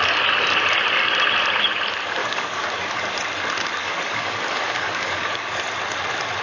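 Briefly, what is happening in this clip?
Steady rushing of water flowing in a stream.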